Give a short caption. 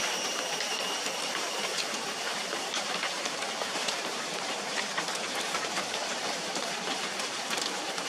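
Steady tropical forest ambience.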